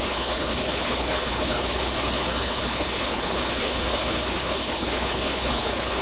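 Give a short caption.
A table saw starts up and comes to speed with a rising whine.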